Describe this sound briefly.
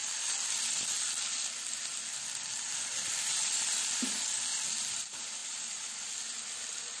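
Ground-beef and cabbage patties sizzling steadily in hot oil in a frying pan.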